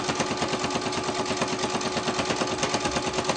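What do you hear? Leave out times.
Electric sewing machine running steadily at speed, the needle stitching in a fast, even rhythm over a steady motor hum as it top-stitches through layers of cotton fabric and batting.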